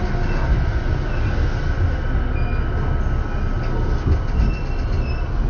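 Passenger train running noise heard from inside the carriage as it pulls slowly into a station: a steady low rumble of wheels on rail, with faint thin high-pitched squeals in the second half as it brakes toward a stop.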